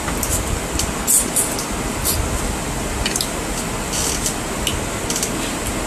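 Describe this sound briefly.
Small, scattered clicks and cracks of cooked crab shell being broken and picked apart by hand.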